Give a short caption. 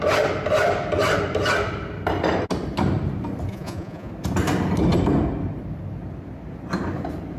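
Hand file deburring the sharp milled edge of a mild steel workpiece held in a bench vise.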